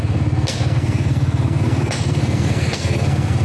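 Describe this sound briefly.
Motorcycle engine running close to a phone microphone: a steady low, rapidly pulsing rumble. Four sharp knocks cut through it at uneven intervals.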